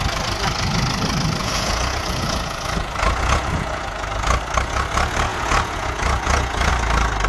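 Ford New Holland 6610 tractor's three-cylinder diesel engine running steadily in the field, with sharper clattering knocks from about three seconds in.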